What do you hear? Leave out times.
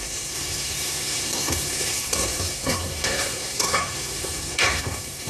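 Dried fish frying in oil in a metal pan, a steady sizzle.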